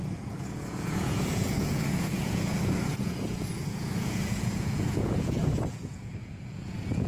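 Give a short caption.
Motor scooters and motorcycles passing close by on a road.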